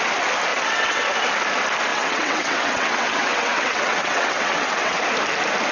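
Large stadium crowd applauding steadily, a dense even patter of thousands of hands.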